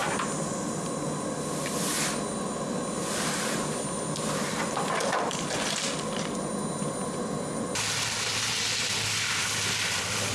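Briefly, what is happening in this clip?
Steady flight-line machinery noise: a low engine hum under a hiss.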